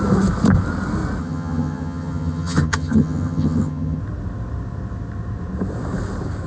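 Car cabin sound as the car creeps forward: a steady low engine and rolling rumble, with a sharp knock about half a second in and another about two and a half seconds in.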